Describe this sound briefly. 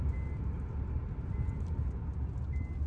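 Steady low rumble of road and engine noise inside a car's cabin at highway speed.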